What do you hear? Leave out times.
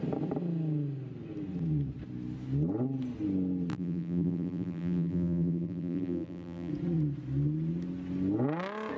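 Infiniti G35 coupe's 3.5-litre VQ V6 being revved through its exhaust.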